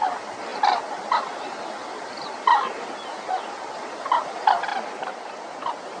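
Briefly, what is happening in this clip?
A flock of common cranes calling in flight: short, loud trumpeting calls from several birds, repeated at irregular intervals.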